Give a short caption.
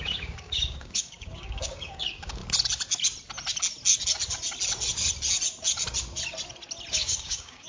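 A flock of budgerigars chattering, with many overlapping high chirps and warbles. A few dull low thumps come through.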